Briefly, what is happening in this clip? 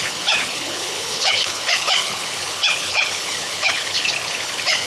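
A flock of black-necked stilts calling: short, sharp, high notes in quick clusters of several, repeated over and over.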